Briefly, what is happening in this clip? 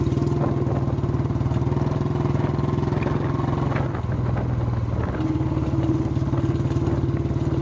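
Royal Enfield Classic 350's single-cylinder engine running steadily as the motorcycle rides over a rough, broken road, with light rattles from the bike jolting over bumps.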